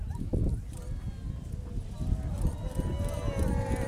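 Crowd of spectators exclaiming, with several drawn-out overlapping 'ooh'-like voices rising from about halfway through, over a steady, fluctuating low rumble.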